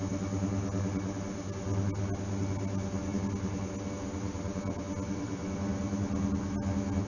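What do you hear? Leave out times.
Ultrasonic cleaning tank running: a steady buzzing hum with a thin, high whine above it.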